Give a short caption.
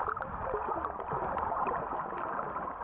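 Muffled underwater sound picked up by a camera in its waterproof housing.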